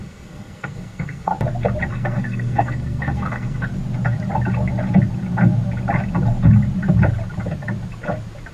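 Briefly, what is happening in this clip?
Sounds aboard a small aluminum fishing boat on open water.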